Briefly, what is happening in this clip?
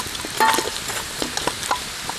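Dried ribbon fish pieces frying in oil on a dosa griddle.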